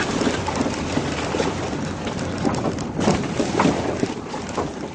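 Off-road vehicle lurching along a rutted, muddy dirt track: a steady rumble of running noise broken by many short knocks and rattles as it bounces over the ruts.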